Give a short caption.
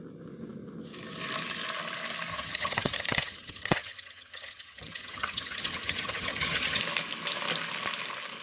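Dried salted threadfin bream frying in hot oil in a wok.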